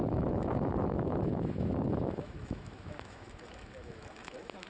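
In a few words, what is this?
wind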